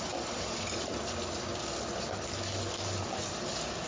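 Chicken adobo cooking in a wok, a steady sizzle with a few faint scattered crackles.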